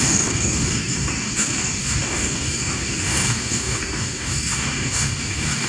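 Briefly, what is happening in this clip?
Night insects trilling steadily: a faint, continuous high tone with faint regular pulses, over a low background rumble.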